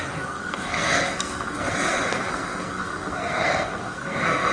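A person breathing in and out through the nose close to the microphone, quietly, a breath roughly every second.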